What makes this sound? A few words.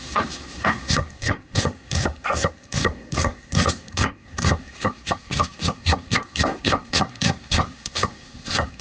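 knife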